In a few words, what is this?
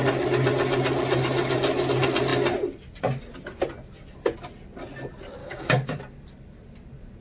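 sewing machine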